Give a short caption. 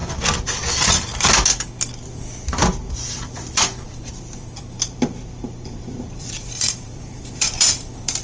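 Irregular clicks, taps and rattles of small hard parts against the plastic hull of an NQD PX-16 RC catamaran as it is handled and taken apart by hand, coming in scattered clusters with a few sharp, louder knocks.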